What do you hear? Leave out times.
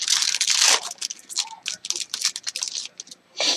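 Foil wrapper of a Bowman Chrome baseball card pack being torn open.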